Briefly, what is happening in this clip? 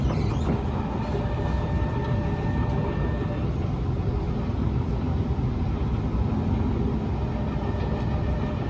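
Kawasaki C151 metro train running, heard from inside: a steady, loud rumble of wheels and traction motors with short whining motor tones at shifting pitches.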